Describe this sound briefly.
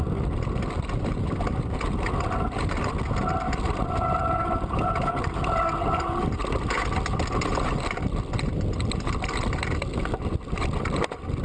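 A Trek Fuel EX9 full-suspension mountain bike ridden fast over a rough grassy track: steady wind rumble on the action-camera microphone with rattles and knocks from the bike over the bumpy ground.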